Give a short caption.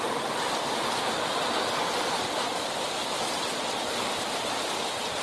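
Heavy rain pouring down in a thunderstorm: a steady, dense hiss of downpour.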